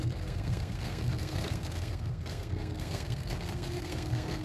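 Rain pattering on a car's windshield and roof, heard from inside the car, over a steady low rumble.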